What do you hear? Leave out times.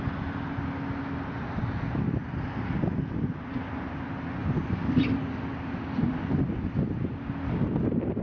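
Steady outdoor noise of wind on the microphone mixed with a low, continuous hum of distant road traffic.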